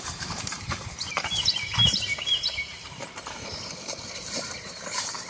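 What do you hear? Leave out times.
Black cattle licking and eating feed out of a plastic tub: wet licking and chewing with scattered clicks and knocks against the tub.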